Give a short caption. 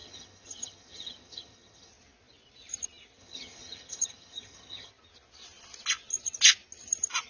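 Small birds chirping at a nest.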